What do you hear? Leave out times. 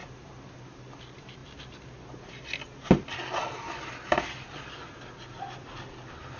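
Hands handling and pressing a cardstock paper box.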